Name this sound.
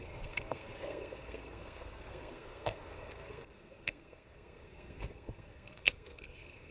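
stream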